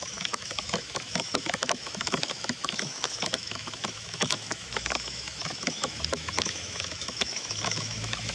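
Rapid, irregular sharp taps and ticks, several a second. From about six seconds in, the low rumble of a vehicle engine grows as it approaches.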